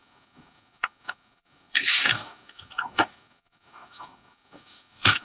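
Sticker handling: a few faint clicks, a short paper rustle about two seconds in, and two soft knocks near the end.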